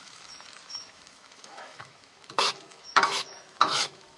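Metal ladle scraping and stirring food in a wok, with a faint sizzle of the simmering sauce underneath. Four sharp scrapes come in the second half, about two a second.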